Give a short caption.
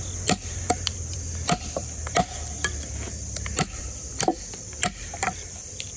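Extrema Ratio Tuscan fixed-blade knife chopping into wood.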